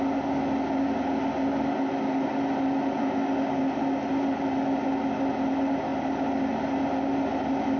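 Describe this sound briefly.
Lampworking torch flame burning steadily against glass on a ring mandrel, a constant rushing noise with a steady low hum under it.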